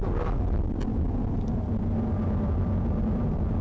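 BMW 120d's four-cylinder turbodiesel engine running at a steady pitch with road and tyre rumble, heard inside the cabin at track speed. A faint steady whine comes in about two seconds in.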